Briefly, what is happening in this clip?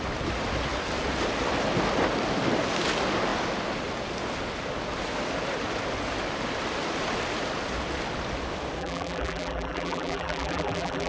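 Ocean waves and surf washing and breaking, swelling in surges, with wind rumbling on the microphone.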